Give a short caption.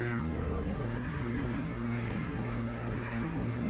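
A steady engine drone holding the same pitch throughout.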